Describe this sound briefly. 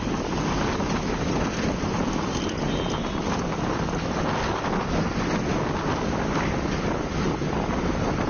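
Steady wind rushing over the microphone of a moving motorbike, with road and traffic noise under it.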